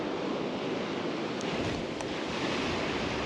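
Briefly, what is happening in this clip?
Surf breaking and washing up a sandy beach, a steady rush of water with wind buffeting the microphone.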